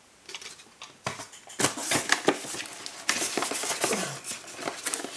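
Cardboard shipping case and boxed diecast cars being handled: a string of scrapes, rustles and light knocks starting about half a second in, as a tight-fitting car box is worked out of the case.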